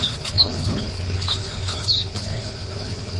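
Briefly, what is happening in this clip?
A brood of domestic chicken chicks peeping: many short, high, falling chirps that come in bunches with brief pauses. A steady low hum runs underneath.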